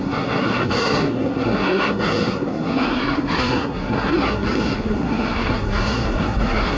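A person panting hard and fast, about two breaths a second, like someone running.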